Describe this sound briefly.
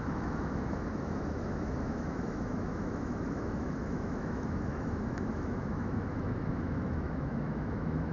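Steady low rumbling background noise with faint wavering hums and no clear single source.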